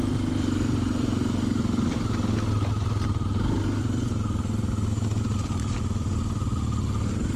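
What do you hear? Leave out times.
Kawasaki KLX dirt bike's single-cylinder four-stroke engine running on a trail ride, its note rising and falling with the throttle.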